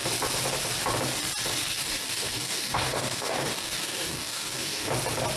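Asparagus spears and chopped shallots sizzling steadily in butter and olive oil in a stainless steel skillet, with a spatula scraping the pan and turning the spears a few times.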